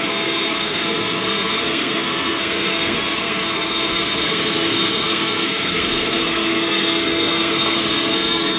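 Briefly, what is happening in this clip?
Cordless leaf blower running steadily at full blast, a loud rush of air with a constant whine, blowing fallen leaves off a railway track.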